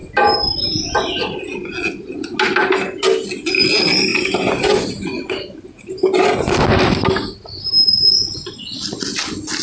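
Light metallic clinks and knocks from hands handling the stopped Greaves diesel engine at its starter pulley, with a longer rustling scrape about six and a half seconds in. A bird gives a short high chirp every few seconds.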